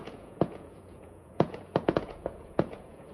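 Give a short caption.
Fireworks display.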